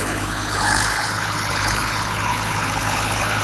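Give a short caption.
Tractor engine running steadily, revved up and eased off again several times.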